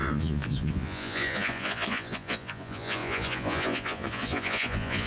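Handling noise from the recording device being fumbled and moved: irregular crackling and rustling clicks.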